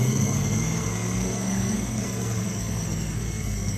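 GM LS1 5.7-litre V8 idling fast just after starting, easing down a little in the first second or so and then running steadily.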